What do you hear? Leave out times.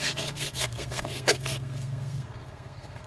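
Large knife sawing back and forth through a buffalo head's hide and flesh to split it in two.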